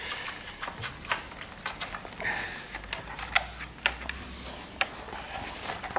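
Hands handling a small wooden box-shaped object and its cloth wrapping: irregular clicks, taps and light rattles, with some rustling of the cloth.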